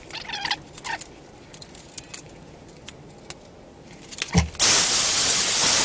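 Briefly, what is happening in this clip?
Steel rods, rod ends and nuts clinking and tapping as they are handled and fitted on a welded steel table frame, in scattered sharp metallic clicks.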